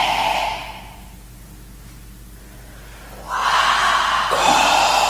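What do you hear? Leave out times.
A small group of teenagers making loud, breathy exhaled sounds together in unison, with no sung pitch, as part of a vocal performance.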